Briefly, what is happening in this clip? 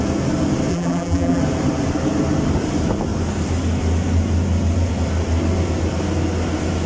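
Motorboat under way: wind buffeting the microphone over water rushing past the hull.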